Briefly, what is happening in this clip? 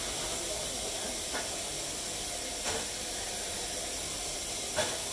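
Coal-fired steam locomotive standing in steam, with a steady hiss of escaping steam and a few short metallic knocks from the cab.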